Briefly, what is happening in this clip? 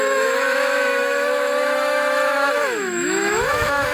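FPV quadcopter's brushless motors whining steadily, heard from the onboard camera.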